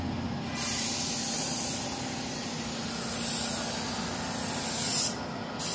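Compressed-air gravity-feed paint spray gun hissing steadily as it sprays paint onto car bodywork. The hiss drops out for about half a second near the end, then resumes.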